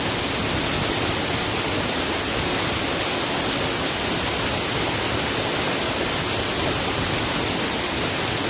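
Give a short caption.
Shallow mountain stream running over stones: a steady rushing of water.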